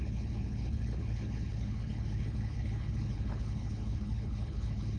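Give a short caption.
1965 Chevrolet Chevelle Malibu SS engine idling steadily and loudly.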